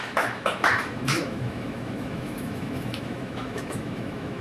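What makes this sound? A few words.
applause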